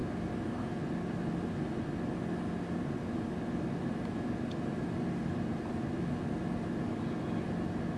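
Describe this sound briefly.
Steady drone of the Boeing 747-100 Shuttle Carrier Aircraft's four turbofan engines in flight. It is an even rumble with a few steady tones in it.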